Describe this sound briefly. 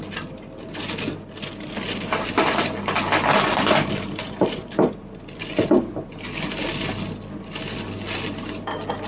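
Plastic packaging crinkling and tearing, with a couple of sharp clicks, as a natto pack is opened.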